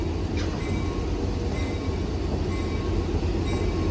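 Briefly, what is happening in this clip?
Passenger coaches rolling slowly past on the station track: a steady rumble of wheels on rail that grows louder as the cars come close.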